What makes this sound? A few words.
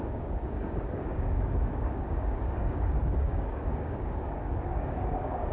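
diesel locomotive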